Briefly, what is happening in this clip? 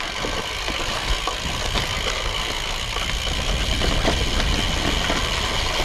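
A carbon gravel bike rolling over a leaf-covered dirt trail: continuous tyre and drivetrain noise with knocks and rattles from the bumps, and wind rumbling on the microphone.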